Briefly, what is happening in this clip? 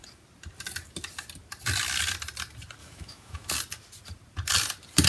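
Tape runner laying adhesive on a piece of designer paper: several short scratchy strokes.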